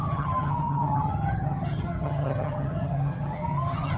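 Several siren wails overlapping: one long slow sweep that falls in pitch and then climbs again, with quicker up-and-down wails over it and a steady low hum underneath.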